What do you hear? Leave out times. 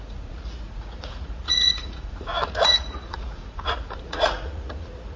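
Hands handling a micro quadcopter and its small battery connector: scattered clicks and taps.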